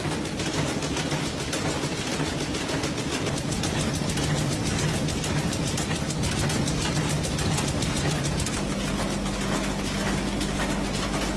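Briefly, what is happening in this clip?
Match-making machinery running: a loud, steady mechanical din with a low hum and fast clattering. The sound changes abruptly a few times as one machine gives way to another.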